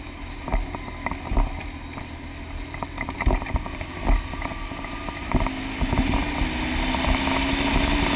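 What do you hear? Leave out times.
BMW adventure motorcycle riding a gravel road: the engine runs under a steady low rumble, with frequent sharp knocks and clatter from the rough surface.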